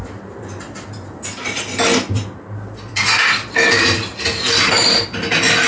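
Hard household objects clattering as they are handled, in about five short bursts starting about a second in.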